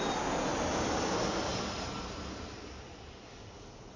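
Rushing jet-airliner noise, loudest in the first two seconds, then fading away.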